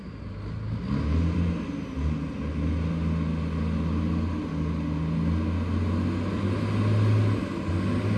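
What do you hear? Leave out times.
Heavy diesel engine of a Western Star truck pulling a lowboy trailer, running under load with a deep, steady drone.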